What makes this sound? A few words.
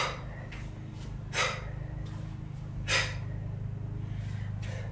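breathing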